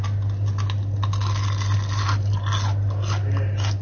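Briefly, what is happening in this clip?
Crunchy breadcrumb-coated fried tempe being bitten and chewed, an irregular run of crisp crunches, over a steady low hum.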